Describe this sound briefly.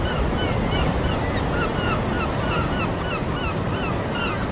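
Steady rush of sea surf against a basalt sea cliff.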